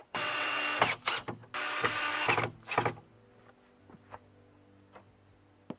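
Red cordless drill run in two short bursts of under a second each, followed by a few faint knocks.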